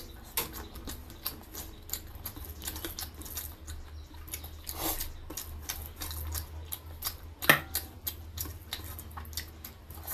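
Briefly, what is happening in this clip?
Eating with the hand from a stainless steel plate: fingers squishing and scraping sticky rice on the metal, a steady stream of small clicks and wet crackles.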